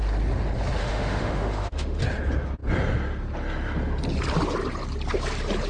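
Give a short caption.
Seawater splashing and sloshing as whole albacore tuna are dunked and swished alongside a boat to rinse off the blood after bleeding.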